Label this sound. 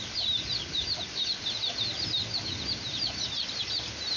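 rain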